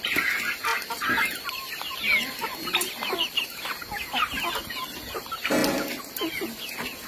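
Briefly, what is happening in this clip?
A flock of chickens clucking while they feed, with many short overlapping calls.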